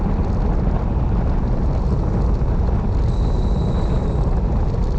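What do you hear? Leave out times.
Wind buffeting the microphone of a bike-mounted camera on a fast bicycle descent. It is a loud, steady, low rumble with no let-up.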